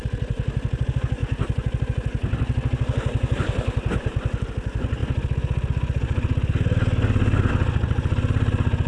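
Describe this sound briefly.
Motorcycle engine running at low road speed, with a steady train of evenly spaced exhaust pulses.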